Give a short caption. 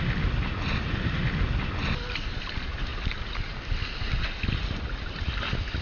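Wind rumbling on the microphone over choppy water slapping against a small boat's hull, with scattered light ticks and splashes.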